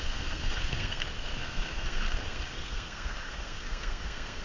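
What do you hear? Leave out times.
Wind buffeting the microphone of a camera on a skier moving downhill, with the steady hiss and scrape of skis running over groomed snow.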